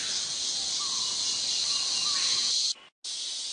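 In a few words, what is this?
insects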